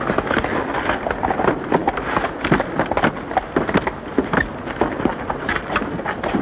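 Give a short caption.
Irregular footsteps and boot knocks on a wooden boardwalk, several men walking, over the steady hiss of an old film soundtrack.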